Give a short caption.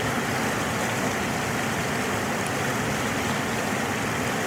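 Shallow river water rushing and splashing over and around rocks, a steady, unbroken rush.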